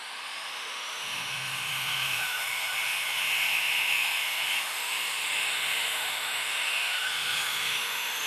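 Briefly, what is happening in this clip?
Angle grinder with a cutting disc cutting through a heavy copper battery cable clamped in a bench vise.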